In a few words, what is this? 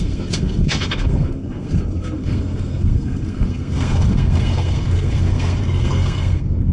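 rumble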